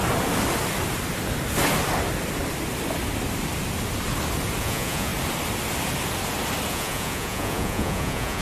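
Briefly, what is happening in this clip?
Thunderstorm over the sea.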